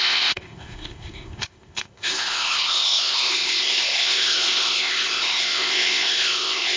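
Ratchet wrench working on intake manifold bolts: a dense rasping rattle that stops about half a second in, a few sharp clicks near two seconds, then a steady rattle again.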